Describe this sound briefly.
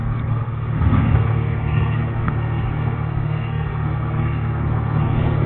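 Tractor diesel engine running steadily, a low hum heard from the cab.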